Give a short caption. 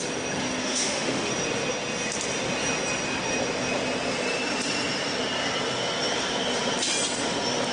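Four Pacific National 82 class diesel-electric locomotives (EMD JT42C) running past at the head of an empty coal train, engines working steadily. Over them a high thin tone slowly rises in pitch, and a few sharp clicks come from the wheels and track.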